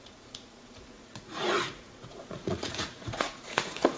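Utility knife slicing the shrink wrap on a cardboard trading-card box: one drawn-out rasping cut about one and a half seconds in, followed by small clicks and crinkles as the plastic wrap is worked loose.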